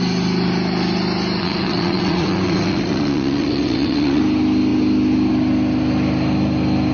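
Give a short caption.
A tank's engine running steadily.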